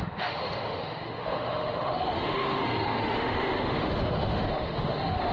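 Honda Hornet motorcycle's single-cylinder engine running, growing louder toward the middle.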